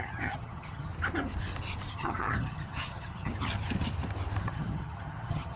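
Japanese Chin dogs at play, giving a few brief yips and whines, the loudest about one and a half and two and a half seconds in.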